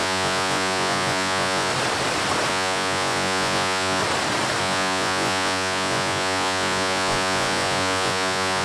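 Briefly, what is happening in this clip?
Waterfall cascading down a series of rock ledges: a steady, even rush of falling and splashing water.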